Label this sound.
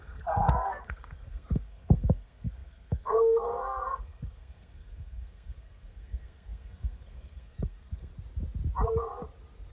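dog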